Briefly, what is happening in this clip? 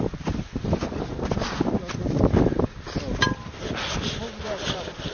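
Wind buffeting the camera microphone in gusts, with indistinct talk between climbers.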